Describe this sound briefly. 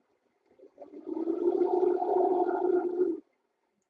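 Vitamix blender running, blending Medjool dates in water.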